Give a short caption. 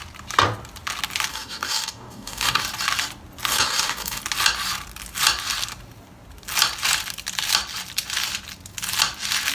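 Kitchen knife dicing cucumber on a plastic cutting board: crisp slicing cuts, each stroke tapping the board, in quick runs with short pauses between them.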